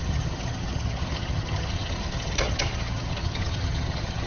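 Foxtail millet tomato bath sizzling steadily in a nonstick pan on a gas stove as ghee is spooned in. Two sharp clicks come close together about halfway through.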